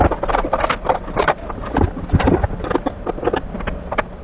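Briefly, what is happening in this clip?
Fast-forwarded sounds of hands-on installation work: a quick, irregular jumble of clicks, knocks and clatter.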